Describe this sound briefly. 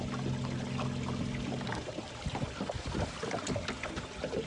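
Bow-mounted electric trolling motor humming steadily.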